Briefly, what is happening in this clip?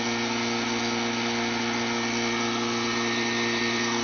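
Vacuum pump and heat gun running together: a steady electric-motor hum with an airy hiss, the pump drawing the heat-softened plastic sheet down over the mould on the vacuum-forming plate.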